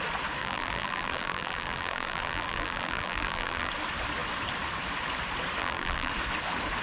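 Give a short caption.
Stream water flowing steadily.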